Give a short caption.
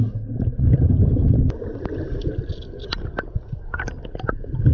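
Scuba regulator underwater: four bursts of exhaled bubbles, rumbling and gurgling, with quieter breathing noise between them.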